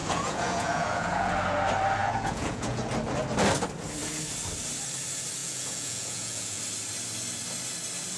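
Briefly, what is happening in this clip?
Triumph TR6 straight-six race engine running hard in the cabin.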